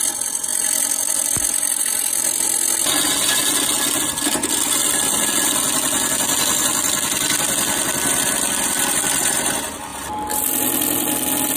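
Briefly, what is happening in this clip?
Wood lathe spinning a wood-and-epoxy blank while a hand gouge cuts into it, throwing shavings.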